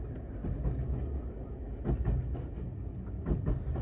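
Steady low rumble of a steam-hauled railway carriage running along the track, with two pairs of sharp knocks about two and three and a half seconds in.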